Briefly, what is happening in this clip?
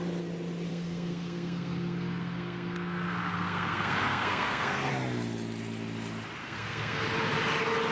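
Cars driven hard on a race track, passing by one after another, about five in a row. Each engine note rises to a peak and drops in pitch as the car goes past.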